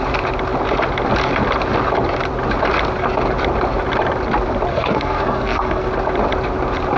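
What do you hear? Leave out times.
Off-road vehicle crawling over a rough dirt and gravel trail, heard from inside the cab. A low engine hum runs under the crunch of tyres on rocks and frequent knocks and rattles from the body.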